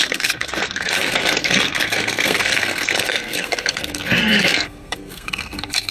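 Plastic potato-chip bag crinkling and crackling as it is torn open and handled, for about five seconds, then going much quieter.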